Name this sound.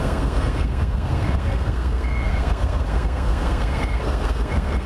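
airplane engine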